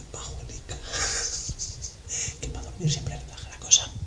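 A man whispering in short hissy bursts, with a brief low voiced murmur about three seconds in and a click near the end.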